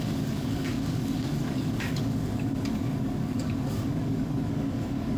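Puri deep-frying in hot oil in an iron kadhai: steady sizzling and bubbling over a low rumble, with a few light clicks of the metal slotted spoon against the pan.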